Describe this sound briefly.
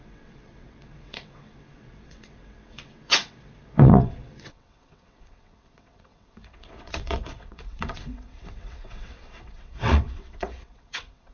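Gaffer tape ripped off the roll.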